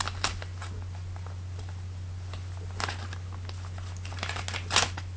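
Paper mailing envelope being handled and opened by hand: a few scattered crinkles and rustles, the loudest about five seconds in, over a steady low hum.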